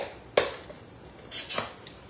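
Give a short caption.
Rubber-stamping supplies being handled on a craft table: about seven light, sharp clicks and taps at uneven intervals.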